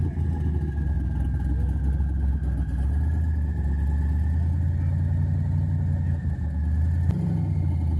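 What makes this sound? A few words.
car engine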